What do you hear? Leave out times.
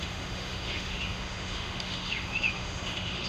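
Bird calls: scattered short chirps.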